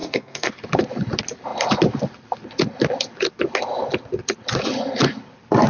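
Typing on a computer keyboard: irregular light key clicks, with a short rush of hiss near the end.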